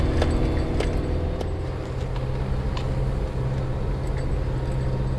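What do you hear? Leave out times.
Car engine and road noise on a steep climb, with small rattles and clicks throughout.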